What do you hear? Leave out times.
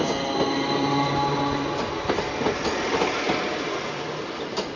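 Electric multiple unit pulling out past the platform: traction motors hum with tones that step up in pitch, and the wheels click over rail joints.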